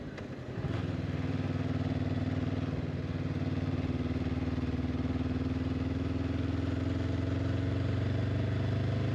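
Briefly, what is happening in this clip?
Honda CB500X's parallel-twin engine running steadily while riding, over wind and road noise.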